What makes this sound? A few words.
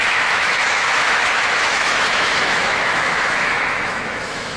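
applause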